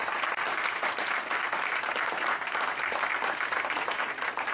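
An audience applauding: many hands clapping at once in a steady, dense patter.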